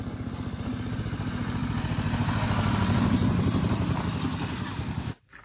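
Two-wheel walking tractor pulling a trailer, its single-cylinder diesel engine chugging with a fast, even beat and growing louder as it comes closer. Cuts off suddenly about five seconds in.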